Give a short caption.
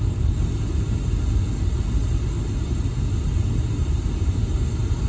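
Steady low rumble with a thin, constant high-pitched whine above it, unchanging throughout: background noise of the recording with no distinct event.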